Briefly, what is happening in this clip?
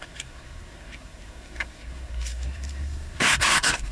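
Loose Lego pieces clattering and scraping as a hand rummages through a plastic storage tub, in dense bursts of clicks and rustling with quieter gaps between them.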